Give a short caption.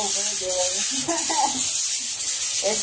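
A woman's voice speaking a few unclear words over a steady high hiss.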